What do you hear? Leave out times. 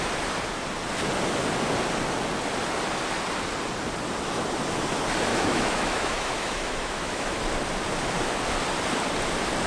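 Ocean surf breaking and washing up a sandy beach.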